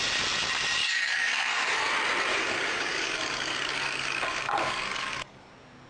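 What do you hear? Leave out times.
A hammer driving nails into wooden boards: about seven quick strikes.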